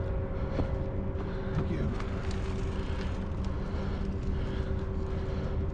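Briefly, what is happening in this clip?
Mountain bike rolling over a dirt trail, heard from a handlebar-mounted camera: a steady low rumble of tyres and wind with a constant hum underneath.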